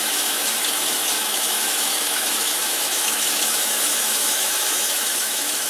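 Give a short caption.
Kitchen faucet running steadily into a sink, the stream splashing over a small round stainless steel grill grate as it is rinsed by hand.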